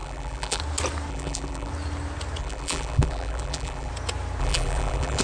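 A small fixed-blade knife (the Heidi Production Knife No.1) cutting into a wooden stick on a chopping block: a scattering of sharp wooden clicks and cracks, with a dull knock on the block about three seconds in.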